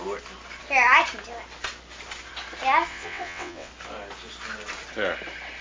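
Brief snatches of indistinct speech in a high, child-like voice, about one, three and five seconds in, with quiet room sound between.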